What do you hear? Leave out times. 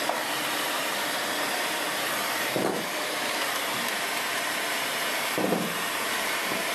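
Stanley hot air gun running steadily, blowing hot air to heat-shrink a plastic bottle onto a canopy plug, with a few brief clicks and handling noises.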